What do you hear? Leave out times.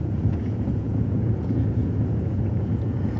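A car's engine and tyres give a steady low hum as the car creeps around on a muddy track.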